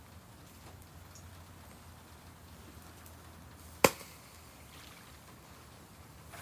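Chicken gizzard skewers grilling over charcoal in a shichirin: faint scattered crackles, and one sharp, loud pop from the grill about four seconds in.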